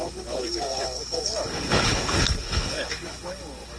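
A Milled Grind 2 wedge strikes a golf ball once, a single crisp click about two and a half seconds in, set inside a brief rush of club-and-turf noise.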